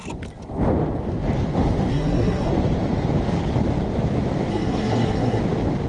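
Wind buffeting an action camera's microphone during a paraglider launch: a loud, steady low rumble that sets in about half a second in. Just before it come a few sharp clicks and rustles.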